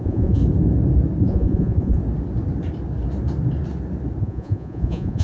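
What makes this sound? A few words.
city ambience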